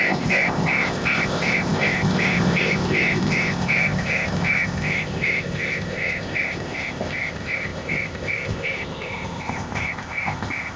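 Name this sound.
reversing alarm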